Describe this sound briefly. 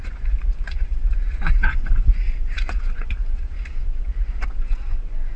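A person crawling through a wet mud trench with a body-worn action camera: scraping and knocking of the camera housing against the mud.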